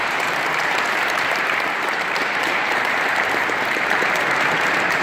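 Applause: many people clapping steadily and without a break.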